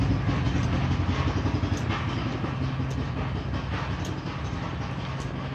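Honda 340cc single-cylinder engine of a chuck wagon idling steadily after being pull-started, its level easing down slightly.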